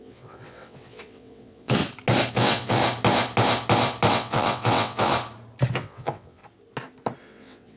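A hammer strikes a steel snap-setting tool in a quick, even run of about a dozen metallic blows, nearly four a second, setting a snap fastener through a leather strap. A few light clicks follow as the strap and snap are handled.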